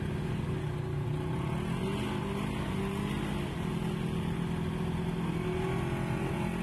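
Side-by-side UTV engine revving hard and held at high revs, its pitch wavering up and down, as the vehicle strains with its tires spinning in deep mud, spraying mud: the pull of a stuck Polaris Ranger out of a mud hole.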